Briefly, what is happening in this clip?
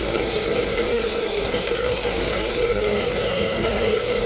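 Motorcycle engine running steadily, its pitch drifting slowly up and down as the revs rise and ease off, over a steady rush of wind and road noise.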